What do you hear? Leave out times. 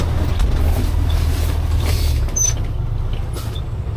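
Tow truck engine running low and steady as the truck pulls forward.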